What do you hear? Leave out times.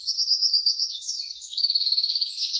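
Birds chirping and singing in repeated bursts of fast, high trills.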